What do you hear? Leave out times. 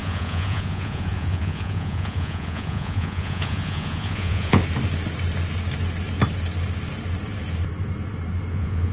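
About eight sharp clinks of tableware during a meal.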